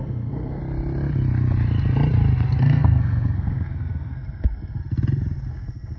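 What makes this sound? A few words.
dirt bike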